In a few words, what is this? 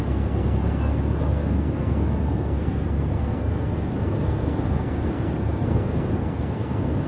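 ship engine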